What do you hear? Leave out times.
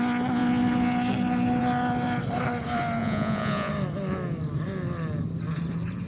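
Peugeot 106 XSi's four-cylinder petrol engine revving hard under acceleration, its note rising and falling with throttle and gear changes.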